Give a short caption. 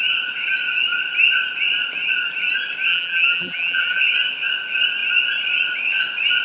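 Dense chorus of many coqui frogs calling at once, their two-note "ko-kee" calls overlapping into a continuous pulsing wall of sound. A faint steady high tone sits above it.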